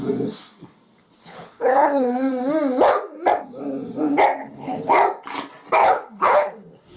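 Boxer dog vocalizing: a drawn-out, wavering howl-like groan, then a string of about six short barks. Near the end the barking stops and a steady low hum takes over.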